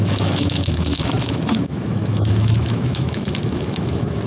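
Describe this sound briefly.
Green floam slime, packed with foam beads, crackling and popping as fingers press and knead it.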